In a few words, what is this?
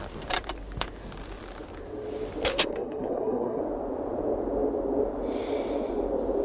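floorboard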